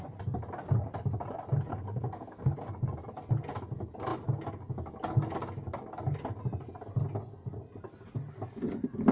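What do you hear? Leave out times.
Homemade pedal-and-crank washing machine running: a bicycle chain over a sprocket turns the inner plastic drum inside the fixed outer drum.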